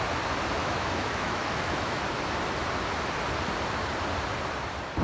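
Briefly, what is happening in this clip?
Steady rushing of the Río Olivia's water beside a forest trail.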